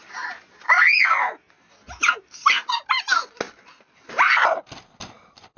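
A child shrieking and yelling without words: loud cries that rise and fall in pitch, about a second in and again near four and a half seconds, with shorter cries between them. A few sharp knocks come near the end.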